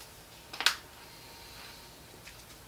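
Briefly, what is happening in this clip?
A steady low hum with a faint steady tone, broken by scattered light clicks and taps, about eight of them at uneven intervals.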